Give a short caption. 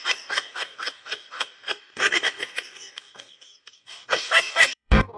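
High-pitched giggling laughter in several quick pulsing runs, with short breaks between them.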